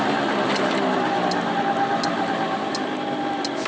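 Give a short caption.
A car driving steadily, with engine hum and road noise heard from inside the cabin; the engine's pitch shifts now and then.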